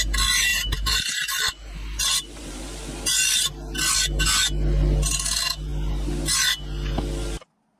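Hand file rasping along the edge of a cut metal bracket in repeated strokes, about one a second, over a low steady hum. The filing stops about seven and a half seconds in, leaving only a few faint clicks.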